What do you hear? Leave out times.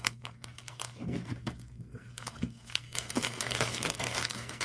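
Small zip-lock plastic bags of diamond-painting drills crinkling as they are handled.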